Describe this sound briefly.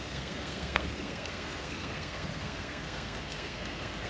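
Sleet falling steadily on snow, rock and trees, a soft even hiss.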